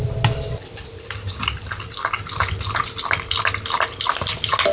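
A dog lapping water from a stainless steel bowl: quick wet laps, several a second, starting about a second in.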